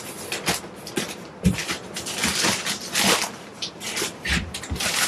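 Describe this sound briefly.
Kraft-paper facing of fiberglass insulation batts crinkling and rustling in irregular strokes as the batts are pressed by hand into wall stud bays, with a few soft knocks.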